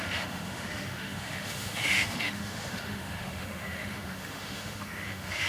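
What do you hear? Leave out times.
Ducks giving a few short, scattered quacks.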